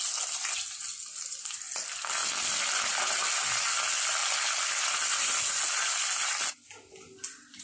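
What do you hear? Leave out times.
Hot oil tempering (tadka) with urad dal, chilli and curry leaves sizzling, in three loud bursts that each start suddenly and die down slowly.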